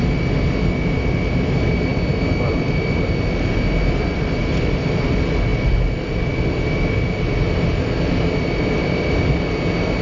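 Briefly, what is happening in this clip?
Soloviev D-30KP turbofan engines of an Ilyushin Il-76 at takeoff power in the climb-out: a loud, steady rumble with a high, steady whine on top.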